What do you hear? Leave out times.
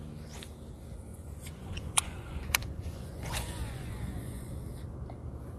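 A few sharp clicks and taps from a baitcasting rod and reel being handled in a kayak.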